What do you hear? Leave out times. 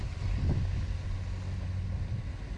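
Wind buffeting the microphone.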